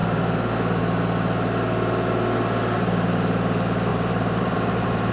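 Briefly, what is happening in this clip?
Kubota L3301's three-cylinder diesel engine running steadily while the hydraulic front loader lowers its bucket.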